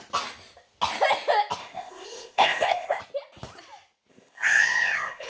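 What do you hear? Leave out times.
A woman laughing and coughing in short bursts.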